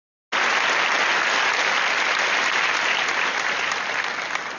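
Crowd applauding, starting abruptly about half a second in and fading out near the end.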